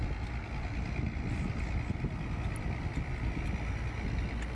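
An engine idling with a steady low rumble, with a few faint clicks over it.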